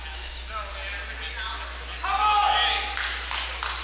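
Indistinct voices echoing in a large gymnasium, with one voice calling out loudly for about a second midway, followed by a few sharp claps near the end.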